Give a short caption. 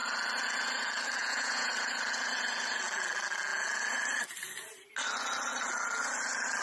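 Pomeranian puppy giving three long, drawn-out vocal calls in a row, separated by short breaks.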